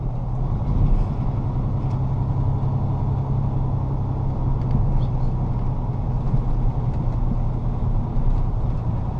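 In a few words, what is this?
truck engine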